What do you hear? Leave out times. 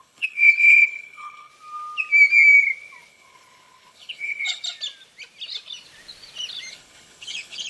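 Birdsong.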